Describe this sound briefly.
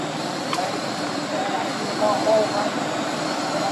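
Outdoor background noise.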